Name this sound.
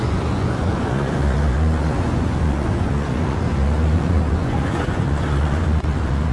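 road traffic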